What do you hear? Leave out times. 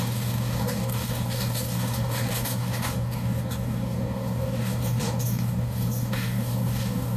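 Steady low hum of a running motor.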